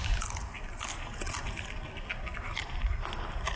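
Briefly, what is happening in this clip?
A dog chewing dried duck bones, with irregular sharp crunches and cracks as it bites down.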